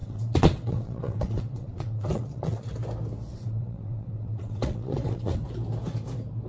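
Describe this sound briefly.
A tall cardboard banjo shipping box being opened and handled: scraping and tearing of cardboard and packing tape in several short spells, with many scattered clicks and knocks, over a steady low hum.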